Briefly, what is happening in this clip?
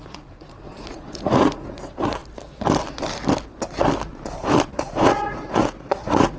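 Close-miked crunching of crushed ice being chewed: a dense run of sharp, irregular crunches.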